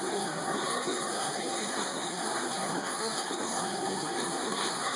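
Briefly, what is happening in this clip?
Water jet cutter running: a steady loud hiss from the high-pressure jet, with a faint steady hum under it.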